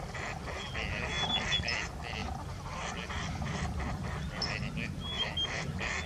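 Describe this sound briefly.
Gadwall duck calls: a continuous run of short, rapidly repeated quacking calls.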